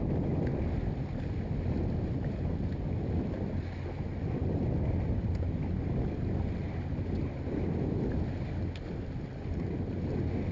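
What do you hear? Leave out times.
Yamaha 70 hp outboard motor running steadily at trolling speed, about 1,200 RPM, a constant low hum, with wind buffeting the microphone and the wash of choppy water swelling and fading.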